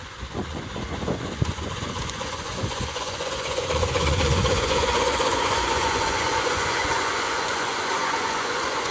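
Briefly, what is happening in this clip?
A 381 mm gauge miniature park-railway steam locomotive and its open passenger carriages running past on the track.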